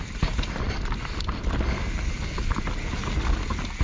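2019 YT Capra full-suspension mountain bike rolling fast down a dirt forest singletrack: a steady rumble of tyres over the ground and wind on the microphone, with scattered clicks and rattles from the chain and frame.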